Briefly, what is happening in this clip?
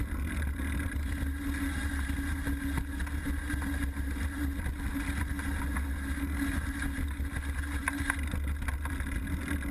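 Mountain bike rolling over leaf-covered dirt singletrack, heard through a handlebar-mounted camera: a steady low rumble of wind buffeting the microphone and tyres on the trail, with a few sharp knocks and rattles from the bike over bumps.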